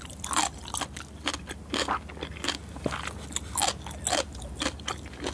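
Close-miked chewing of sushi, deliberately loud: a run of irregular mouth clicks and smacks.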